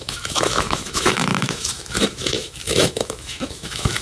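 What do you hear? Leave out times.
A zipper on a nylon waist bag being pulled open, with the nylon shell rustling and crinkling as hands spread the compartment apart, in several short rasps.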